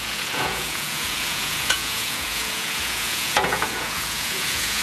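Food sizzling in oil on a Blackstone flat-top griddle while two metal spatulas toss spinach and cherry tomatoes, with a few sharp clicks and scrapes of metal spatula on the griddle plate.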